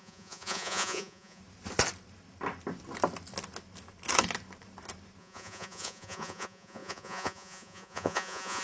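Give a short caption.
Plastic cling film crinkling and rustling in irregular bursts as it is pulled taut and pressed over a metal baguette tray, with a few sharp clicks and taps in between.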